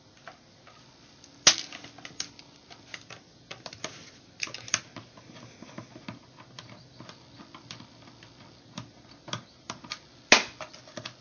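Irregular small clicks and taps of a screwdriver and hands working a screw out of an airsoft gun's stock mount, with two louder sharp knocks, about one and a half seconds in and near the end.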